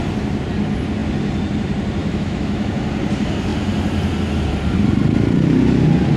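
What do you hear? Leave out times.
City street traffic.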